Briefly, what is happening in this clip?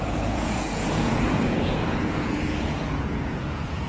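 Road traffic passing: several vehicles swell up and fade away over a steady low rumble.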